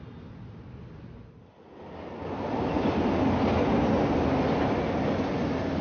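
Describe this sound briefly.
A metro train running through the station.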